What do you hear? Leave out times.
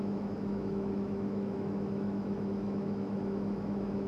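Steady low electrical hum with a faint hiss, holding one unchanging pitch.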